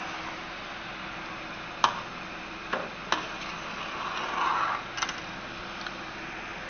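A metal spoon clinks sharply against the side of a pan four times, with a brief scrape, while stirring a thick milk mixture. Under it runs a steady hiss and a thin high whine.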